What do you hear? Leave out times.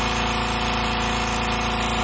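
Kobalt Quiet Tech air compressor running steadily as it fills its tank with a low motor hum.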